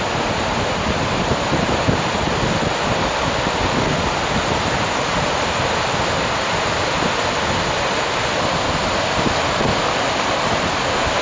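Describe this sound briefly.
Sea surf breaking and washing over rocks and shallows, a steady rushing.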